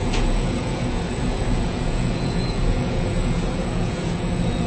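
Steady roar of bakery machinery, the flatbread oven and its equipment running, with a thin high whine over it and one light click shortly after the start.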